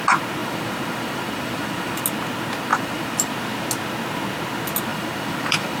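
Scattered computer mouse clicks against near silence: one sharper click about a third of half a second in, a few faint ones through the middle, and three quick clicks near the end.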